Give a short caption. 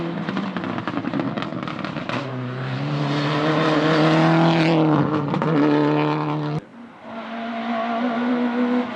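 Hill-climb race car engines running at full throttle, their pitch climbing and dropping back through gear changes.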